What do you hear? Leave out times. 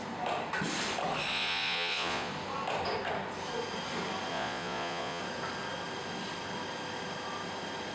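CNC vertical machining centre milling brass under flood coolant.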